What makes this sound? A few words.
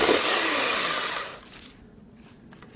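chainsaw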